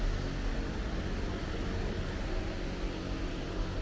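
Steady low rumble and hiss of an underground subway station platform.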